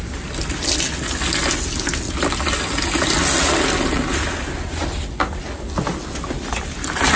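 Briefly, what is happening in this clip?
Soaked sponges squeezed and wrung by gloved hands in a bucket of foamy water, squelching, with water pouring and dripping back into the bucket.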